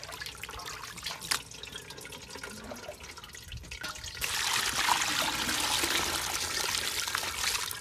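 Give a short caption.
Hands swishing small fish about in a metal basin of water, splashing and sloshing in bouts with sharp little splashes.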